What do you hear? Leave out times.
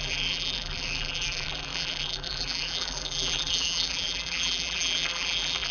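Outdoor creek-side ambience: birds chirping in short, repeated calls over a steady high tone and the even rush of flowing water.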